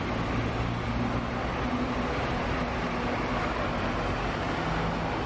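Double-decker bus engine running steadily: a low hum under a wash of street noise.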